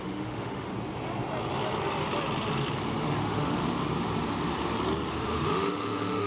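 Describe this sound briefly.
Rolling Thunder monster truck's supercharged V8 running hard and revving up and down several times.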